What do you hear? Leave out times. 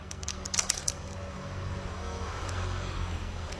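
Close-up eating sounds: sucking and wet mouth clicks on a jelly candy on a stick.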